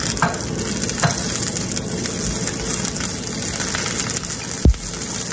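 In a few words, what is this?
frying food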